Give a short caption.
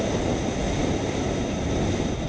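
BMW R850R motorcycle riding at road speed: wind rushing over the camera's microphone over the steady running of its boxer-twin engine.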